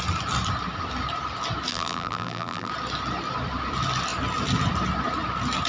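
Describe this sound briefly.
Plastic jewellery packets being handled on a floor, with a few brief crinkles and clicks, over a steady humming tone and background noise.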